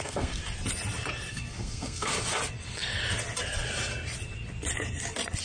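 Close rubbing and scraping handling sounds with scattered light clicks and a louder scrape about two seconds in, over a faint low hum.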